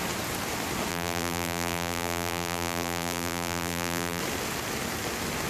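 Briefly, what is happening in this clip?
Steady rush of rain falling and floodwater flowing across a street.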